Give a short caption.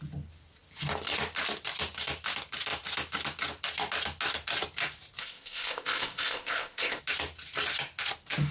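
A deck of oracle cards being shuffled by hand.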